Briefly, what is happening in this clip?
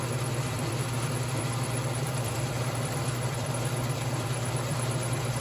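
Logan lathe running steadily with a cutter in its spindle, milling a flat on a workpiece held in a collet block in the milling attachment while it is fed slowly by hand. A constant low hum sits under a broad, even hiss of the machine and the cut.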